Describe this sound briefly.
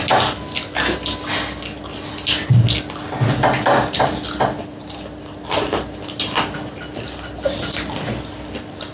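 Close-miked eating of samosas with tamarind chutney: irregular crackly bites and wet, squishy chewing.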